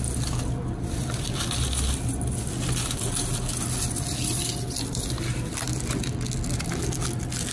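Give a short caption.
Aluminium foil crinkling and crackling as it is peeled away by hand from a small plastic toy car.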